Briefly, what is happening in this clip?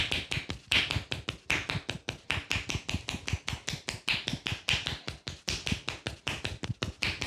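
Percussion massage (tapotement): hands striking a bare back in rapid, fast-repeating slaps and chops.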